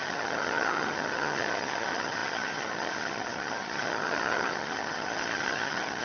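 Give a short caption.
Steady rush of wind and road noise from a motorcycle cruising at motorway speed, the 2003 Yamaha YZF600R Thundercat's inline-four engine running under the wind.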